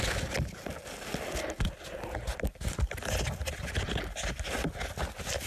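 Footsteps walking across grass, an irregular run of thuds and rustles several a second, mixed with rubbing and knocks from the phone being handled and a low wind rumble on the microphone.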